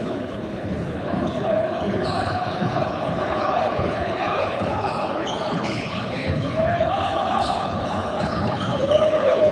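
A basketball dribbling on a hardwood gym floor, with sneakers squeaking, over the chatter and calls of spectators, all echoing in the gym.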